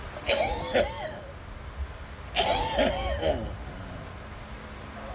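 A man coughing hard in two harsh fits, about half a second in and about two and a half seconds in, each lasting under a second.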